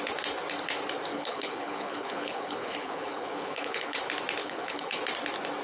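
Hard plastic action figure being handled: scattered light clicks and taps of plastic, irregular, in clusters near the start and again from about three and a half seconds in.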